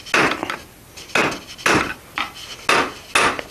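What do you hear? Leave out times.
Hand hammer striking red-hot mild steel bar on an anvil, forging it out.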